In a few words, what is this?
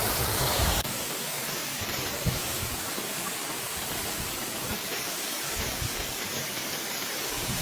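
waterfall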